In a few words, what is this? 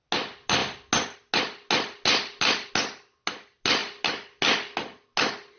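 hammer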